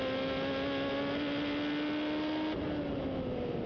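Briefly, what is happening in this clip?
Single-seater formula race car engine heard from on board, pulling hard away from a standing start. The pitch rises and steps down at each upshift. Later the revs repeatedly fall and climb again as the car brakes, shifts down and accelerates through a run of bends.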